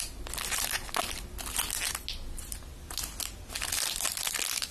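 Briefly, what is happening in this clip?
Plastic and foil chocolate-bar wrappers crinkling in irregular bursts as hands shuffle the wrapped bars around.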